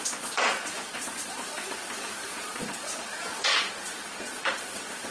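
Four short, sharp clicks and taps, spread a second or more apart, from a microfibre cloth and fingertips working over the plastic Fresnel lens and housing of a mini LED projector while polishing off marks.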